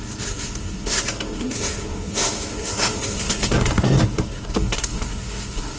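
Footsteps crackling through dry leaf litter and thin snow, then loud bumps and rustling about three and a half seconds in as the camera is grabbed and handled.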